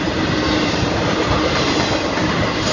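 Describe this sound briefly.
Florida East Coast Railway intermodal freight train rolling steadily past over a grade crossing: continuous rumble and clickety-clack of the container and trailer cars' wheels on the rails, with some steel-wheel squeal.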